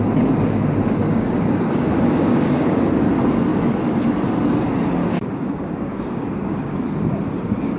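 Trolleybus passing close by, its electric drive and tyres giving a steady rumble with a thin high whine over it. A little over halfway through, the sound suddenly turns quieter and duller as the street noise takes over.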